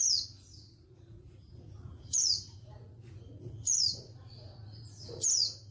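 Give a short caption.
Female white-eye (pleci) calling.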